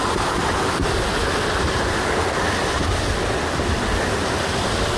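A steady rushing noise with a few faint knocks of footsteps on loose, flat rock.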